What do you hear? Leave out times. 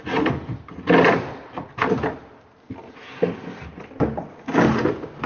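Wooden sink base cabinet bumping and scraping as it is worked down over the plumbing pipes into place. It makes an irregular series of knocks.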